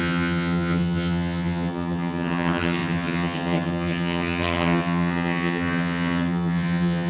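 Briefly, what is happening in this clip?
Off-road racing buggies' engines running hard as they pass, the engine note rising and falling repeatedly with throttle and gear changes.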